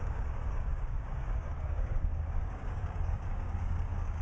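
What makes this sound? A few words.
motorcycle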